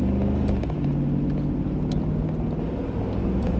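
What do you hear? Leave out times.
Car engine and road noise heard from inside the cabin as the car accelerates away.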